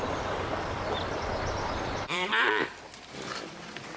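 Steady outdoor hiss, then about halfway through a single short, loud livestock call that rises and falls in pitch.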